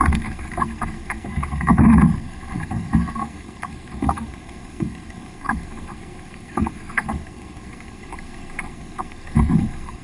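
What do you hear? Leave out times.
Water lapping against a plastic kayak hull, with irregular knocks and bumps from movement aboard.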